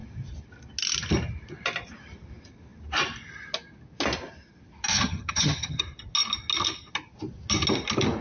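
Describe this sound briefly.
Socket ratchet clicking in repeated short runs as it is worked back and forth, winding up a press that uses a socket to push out a rear lower shock absorber bush.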